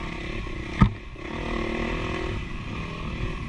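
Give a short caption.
Dirt bike engine running under way, its pitch rising and falling with the throttle.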